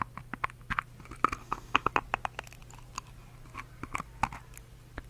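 Teeth grinding and chewing close to the microphone: faint, irregular small clicks and crunches, several a second, over a low steady hum.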